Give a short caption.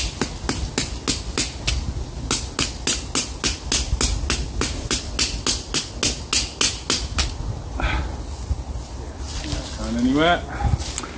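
A peg being hammered into the forest floor with the back of a saw.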